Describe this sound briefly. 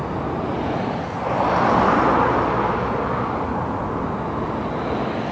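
Cars passing one at a time on the road alongside. Each makes a swell of tyre and engine noise that rises and fades.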